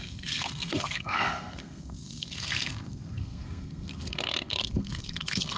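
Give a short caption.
Landing net splashing and sloshing in the water alongside a kayak as a hooked octopus is scooped up, with water dripping off the net as it lifts, and a few light knocks.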